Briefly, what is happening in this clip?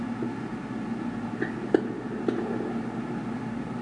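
Fireworks going off.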